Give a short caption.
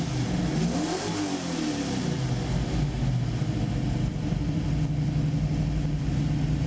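Ford Racing 351 SVO small-block V8 idling steadily, heard from the driver's seat.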